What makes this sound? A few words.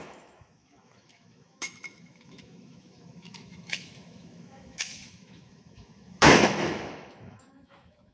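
pistol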